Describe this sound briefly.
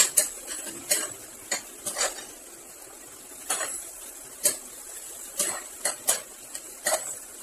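Spatula clacking and scraping against a non-stick frying pan as diced meat is stir-fried, in irregular strokes.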